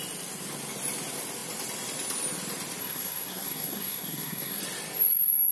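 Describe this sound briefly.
Busy street traffic: motorcycles and other vehicles running close by, a steady mix of engines and road noise, with a few short high tones over it.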